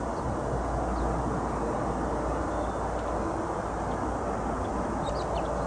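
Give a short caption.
Outdoor airfield ambience.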